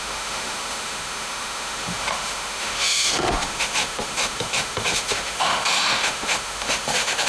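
Charcoal scratching and rubbing on paper in short, uneven strokes, beginning about two and a half seconds in with one louder scrape.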